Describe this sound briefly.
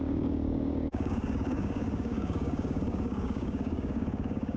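Dirt bike engine running under way, heard from the rider's own bike.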